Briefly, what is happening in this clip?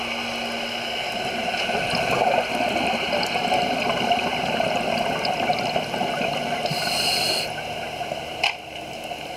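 Steady underwater noise picked up by a camera in its waterproof housing, with four short hisses from a scuba diver's regulator spread through it and a few faint clicks.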